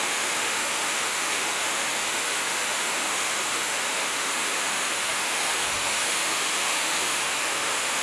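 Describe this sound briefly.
Waterfall pouring down a rock face: a steady, even rush of falling water with no change in level.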